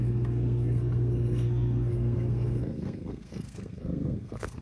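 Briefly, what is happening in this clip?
Tabby cat purring close to the microphone.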